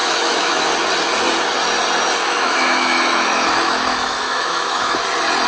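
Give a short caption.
A power tool running steadily against wood.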